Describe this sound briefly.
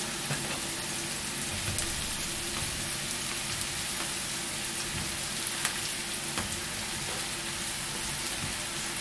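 Diced onions sizzling steadily in a frying pan, stirred with a wooden spatula. A few short knocks of the spatula against the pan.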